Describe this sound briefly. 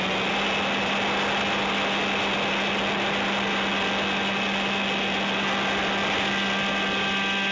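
Model airplane's motor and propeller, very loud and close as heard from a camera mounted on the plane, running at a steady throttle over a rush of wind.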